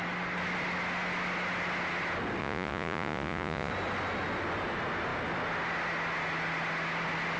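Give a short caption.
Radio-controlled model airplane's motor and propeller running with a steady hum and a thin high whine, under heavy wind rush over the wing-mounted camera's microphone.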